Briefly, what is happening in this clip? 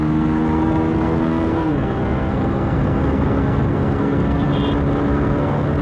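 Motorcycle engine pulling away and accelerating up through the gears.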